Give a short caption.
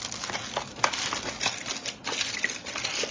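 Crinkling and rustling as small items are handled and put away, with scattered clicks.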